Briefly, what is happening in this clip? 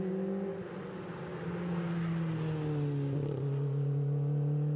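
Historic rally cars, Škoda Favorit hatchbacks among them, driven hard one after another: engines revving high, pitch sagging and climbing again through gear changes.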